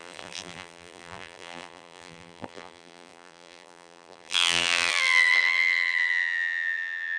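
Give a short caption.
A 1990s WECO Turbo-Salut salute rocket going off.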